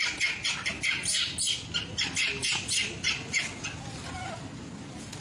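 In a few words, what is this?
monkey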